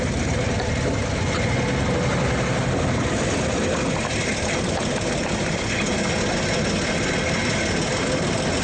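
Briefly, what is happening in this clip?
1933 Chevrolet truck's 194-cubic-inch inline-six running steadily as the truck drives slowly along.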